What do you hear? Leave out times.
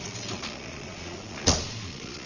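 A few scattered knocks and clicks of household items being handled and put away in a kitchen, over a low hum that comes and goes.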